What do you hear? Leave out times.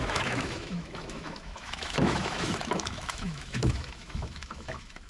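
Water sloshing and splashing around a small fishing boat, with irregular knocks and thumps.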